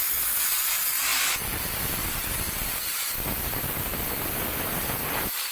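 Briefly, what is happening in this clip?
Electric angle grinder with a flexible abrasive disc running against the edge of a granite countertop, sanding the bevel smooth: a steady high whine and hiss.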